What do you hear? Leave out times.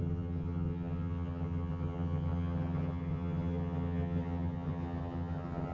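Yamaha Tracer 9 GT's 890 cc inline three-cylinder engine running at low road speed, heard from a helmet camera.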